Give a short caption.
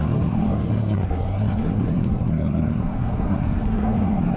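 Yamaha MT-07 parallel-twin engine under a helmet-mounted mic, accelerating through the gears.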